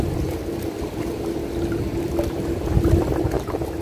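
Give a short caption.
Wind rumbling on the microphone, with a steady low hum held throughout.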